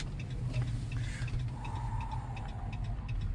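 Low engine and road rumble inside a Ram pickup's cab as it rolls slowly into a parking lot, with a regular light ticking about three times a second.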